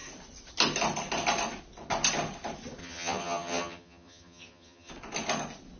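Kitchen containers being handled: a large clear plastic bowl and a metal dish picked up and moved. Irregular light knocks and clatters, with a sharper knock near the end.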